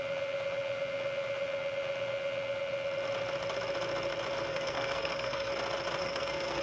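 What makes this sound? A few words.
milling machine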